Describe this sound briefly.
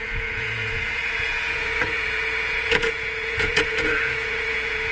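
Footsteps on pavement over the steady hum of an idling flatbed tow truck, with metal tow chains clinking and clanking as they are pulled from the truck's toolbox.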